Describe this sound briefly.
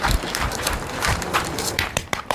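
Plastic food bags crinkling and rustling as food is taken out and handled, with scattered small clicks.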